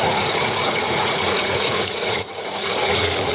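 Immersion blender running in a tall beaker, its motor whirring steadily as it churns and emulsifies an oil-and-vinegar dressing. The sound dips briefly a little past halfway, then picks up again.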